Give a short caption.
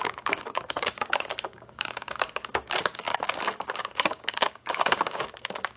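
Clear plastic packaging bag crinkling in quick, irregular crackles as hands work an action figure out of it, a tight fit that is hard to get out.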